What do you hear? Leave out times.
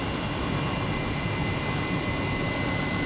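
Helicopter in flight: steady engine and rotor noise with a constant high whine over it.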